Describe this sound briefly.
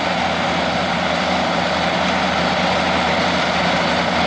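Farm tractor engines running steadily while a Brent grain cart's unloading auger pours shelled corn into a gravity wagon.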